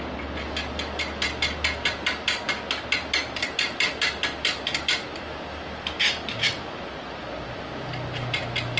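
A run of rapid mechanical clicks, about four or five a second for several seconds, then a short rasp, then more clicks near the end over a low hum that comes in about seven and a half seconds in.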